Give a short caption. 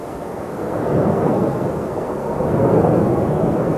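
Erupting volcano's continuous deep roar from its lava fountains, a rough rushing rumble like a distant jet.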